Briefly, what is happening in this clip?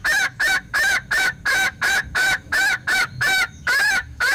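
Female junglefowl's 'bekikuk' call, used as a lure for cock birds.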